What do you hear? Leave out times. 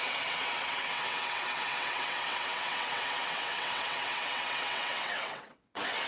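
Top Maz Racing 1:14 Ford Mustang GT4 RC car's electric motor and all-wheel-drive gear train whining at full throttle, the wheels spinning freely off the ground.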